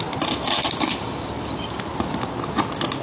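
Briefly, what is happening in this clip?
Fingers picking and scratching at packing tape on a cardboard box: irregular short scratches and clicks.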